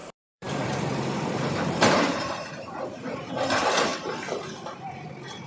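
JCB backhoe loader's engine running while its bucket breaks down brick walls, with crashes of falling masonry and rubble, the sharpest and loudest about two seconds in.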